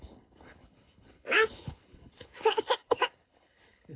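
A high-pitched squeal about one and a half seconds in, followed a second later by a quick run of four or five short, sharp yips.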